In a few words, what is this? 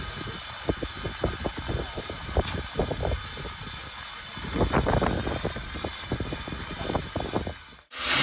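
steam locomotive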